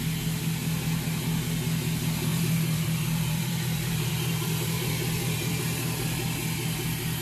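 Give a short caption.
An engine running steadily.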